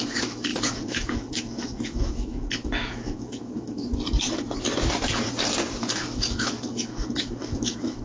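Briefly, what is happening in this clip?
A person biting into and chewing potato chips: many short, sharp crunches.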